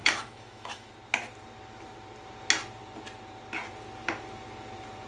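Metal ladle stirring a thick lentil-and-luffa kootu in a pot, with several sharp irregular clicks as the ladle knocks against the pot, over a faint steady hum.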